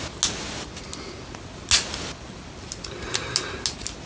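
Matech folding rear sight for the M16A4 being worked by hand: sharp metal clicks as its parts snap into their detents and lock. A louder click comes about two seconds in, followed by a few light clicks near the end.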